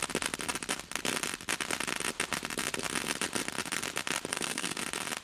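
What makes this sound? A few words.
firework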